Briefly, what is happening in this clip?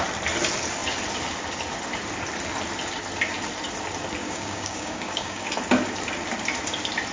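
Potato-and-breadcrumb cheese balls deep-frying in hot oil in a steel pot: a steady sizzling hiss with scattered small pops and crackles.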